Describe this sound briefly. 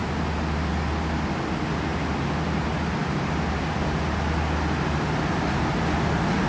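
DF11G diesel locomotive rolling slowly past at close range.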